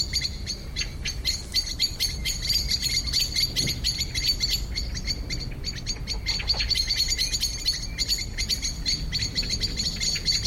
Birds from window in evening. ST350 mic. Stereo decode
United Kingdom, European Union, 25 April 2013